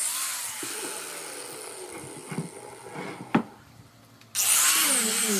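Angle grinder with a sanding disc sanding a wooden panel: a high motor whine that wavers in pitch as the disc is pressed into the wood. It dies down midway, a sharp click sounds about three and a half seconds in, then the whine comes back in abruptly and loud near the end.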